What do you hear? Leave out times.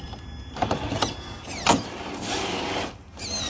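Stock Traxxas TRX-4 RC crawler's brushed electric motor and gears whining in uneven bursts as it is throttled over rocks. A few sharp knocks come through.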